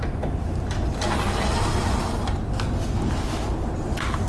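Cordless power driver running for about a second and a half as it backs a Torx screw out of a car's underbody engine cover, followed by a couple of light clicks near the end.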